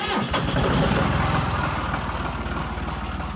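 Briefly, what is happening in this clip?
A few light clicks.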